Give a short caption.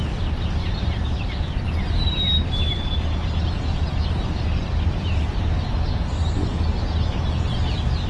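Early-morning songbirds chirping over a steady low background rumble.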